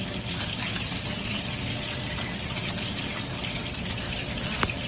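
Battered chicken pieces deep-frying in hot oil in a shallow pan: a steady, dense sizzle full of fine crackles over a low rumble, with one sharp tap near the end.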